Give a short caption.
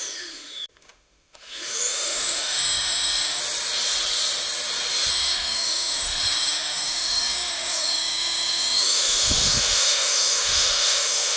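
Deenkee cordless stick vacuum's motor spinning up to a steady high whine.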